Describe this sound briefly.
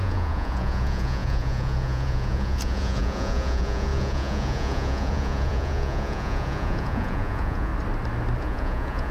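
Passenger train rolling away over station track, a steady low rumble with a few sharp wheel clicks over rail joints and points.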